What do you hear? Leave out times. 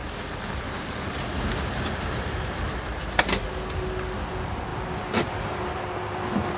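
Car engine running as the car drives up and slows to a stop, its pitch rising and falling.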